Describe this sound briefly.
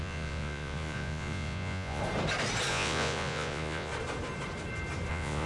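Freight train rolling past at close range, boxcars and tank cars rumbling steadily with wheels clicking over the rail joints.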